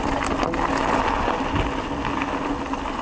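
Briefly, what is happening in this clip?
A bicycle riding over a loose gravel dirt track: its tyres crunch and rattle over small stones, over a steady rushing noise that swells and dips a little, with a few sharp ticks.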